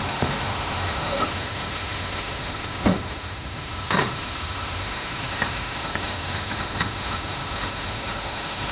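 Bitter gourd stir-fry sizzling in a non-stick frying pan while a wooden spatula stirs it. A couple of sharp knocks of the spatula against the pan come about three seconds in, the louder one a second later.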